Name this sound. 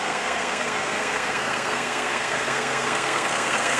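truck engine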